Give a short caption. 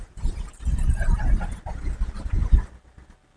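Wind buffeting a clip-on lavalier microphone with a furry windshield: an uneven, gusty low rumble with rustles, dropping out briefly a few times.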